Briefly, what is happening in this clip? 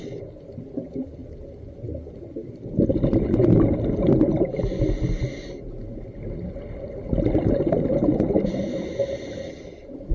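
Scuba diver breathing through a regulator underwater.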